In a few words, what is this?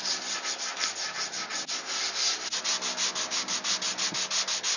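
sanding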